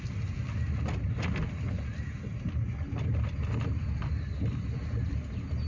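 Car driving on a country road, heard from inside the cabin: a steady low rumble of engine and tyres, with a couple of brief clicks about a second in. Near the end a bird starts a quick run of short, high chirps.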